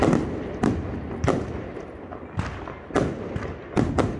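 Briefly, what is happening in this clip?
Aerial fireworks going off in a continuous barrage.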